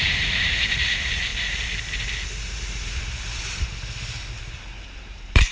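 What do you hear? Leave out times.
Jet ski engine revving up.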